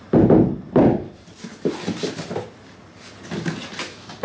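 Blue prismatic LiFePO4 cells and their cardboard boxes being handled on a tile floor as the cells are slid out of the boxes and set down: two solid knocks within the first second, then lighter scrapes and knocks.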